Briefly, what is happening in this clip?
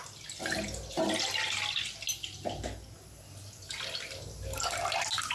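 Thick cow's colostrum milk poured from a pot into a stainless steel kadhai, splashing and dripping faintly in a few spurts.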